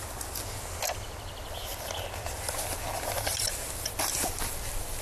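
A few short, irregular scrapes and clicks of hand work with a knife and gear, with a cluster of them near the end.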